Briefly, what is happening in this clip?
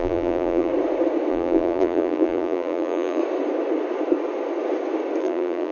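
Steady road and engine noise inside a moving car's cabin.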